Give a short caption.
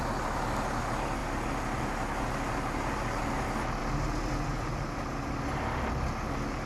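International DT466E straight-six diesel engine of a boom conveyor truck running steadily at idle, driving the conveyor boom's hydraulics as the boom swings.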